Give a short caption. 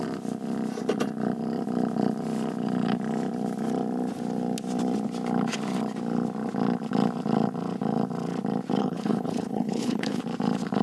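Domestic cat purring steadily and quietly.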